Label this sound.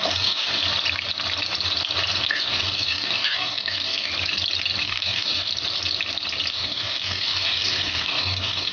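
frying chicken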